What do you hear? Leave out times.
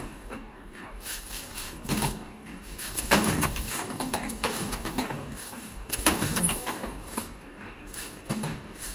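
Automatic surgical mask production machine running.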